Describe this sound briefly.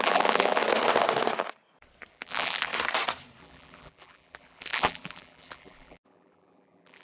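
Car tyre rolling over and crushing small objects on asphalt: sharp cracks and dense crackling from breaking plastic toys and crushed food packaging, in several short segments that cut abruptly from one to the next.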